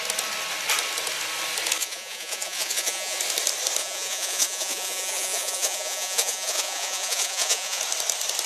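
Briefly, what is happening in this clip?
KATO model electric trains running on the track: a steady whirring hiss of motors and wheels with a constant patter of small clicks from the wheels over the rail joints.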